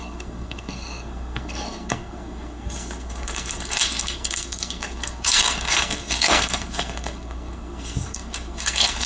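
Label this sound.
card pack wrapper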